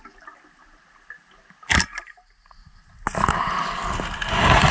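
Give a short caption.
Muffled water noise picked up by an underwater camera.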